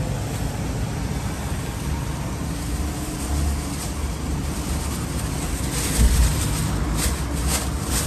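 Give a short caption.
Steady low roar of the gas burner under a large steaming cooking pot.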